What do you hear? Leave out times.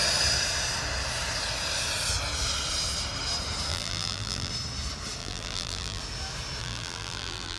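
A 105 mm electric ducted-fan jet, an HSD F-16 Thunderbird model on a 12-cell battery, flying past with a high whine.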